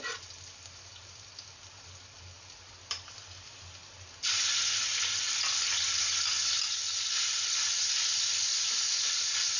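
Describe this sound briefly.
Metal spatula scraping and tapping against a stainless-steel wok over sizzling oil, many sharp clicks.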